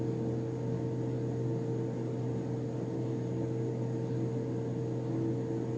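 Steady low hum with a faint hiss, a constant room tone with no distinct strokes or knocks.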